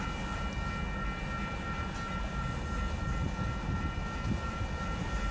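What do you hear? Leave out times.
A train rolling by with a low rumble, over a steady high-pitched whine made of several tones.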